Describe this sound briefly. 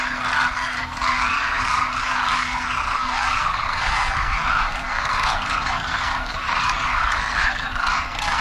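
A large flock of demoiselle cranes calling continuously, many overlapping calls at once.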